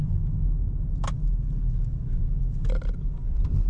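Dodge Charger Scat Pack's 6.4-litre Hemi V8 running under way, a steady low rumble heard inside the cabin. A single brief click sounds about a second in.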